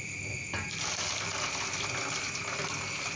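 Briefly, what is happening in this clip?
Wooden spoon stirring sago starch in a stainless-steel bowl.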